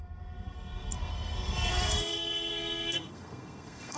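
A car horn sounding one long, steady blast that swells and then cuts off about three seconds in, over a deep rumble that stops abruptly just after two seconds. Sharp ticks land about once a second.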